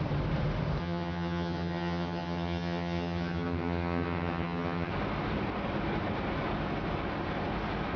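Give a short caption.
Wirtgen W2200 cold planer running under load, its milling drum grinding up the road surface in a heavy cut while its conveyor drops planings into a tipper truck: a loud, steady mechanical din.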